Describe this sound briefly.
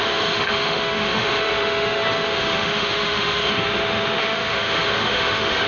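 Sawmill band saw running steadily with a constant hum as pulai wood boards are fed through the blade and sawn.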